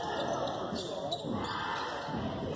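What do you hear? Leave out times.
Basketball being dribbled on a hardwood gym floor, with voices chattering and echoing around a large gym.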